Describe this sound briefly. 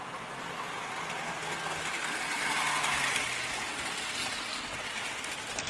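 Model railway train running past on the track close by.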